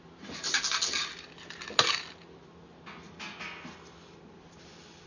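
Metal tins and the things in them being handled: a run of clinks and rattles, then one sharp clack about two seconds in, and fainter rattling after.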